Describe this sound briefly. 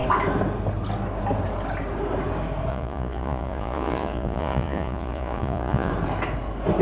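Water sloshing and splashing in irregular bursts as people wade through a flooded, brick-arched mine tunnel.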